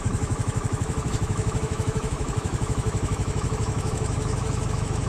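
A TVS scooter's small single-cylinder engine running steadily, with an even, rapid pulsing beat.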